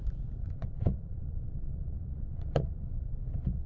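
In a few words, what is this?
rearview mirror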